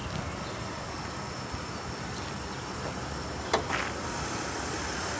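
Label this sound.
car door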